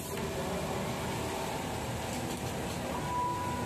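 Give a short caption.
Automatic quilting machine stitching a panel clamped in a pattern template, its needle and head drive running steadily.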